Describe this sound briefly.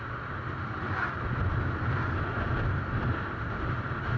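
Suzuki Bandit motorcycle's inline-four engine running on the move, with wind rushing over the microphone.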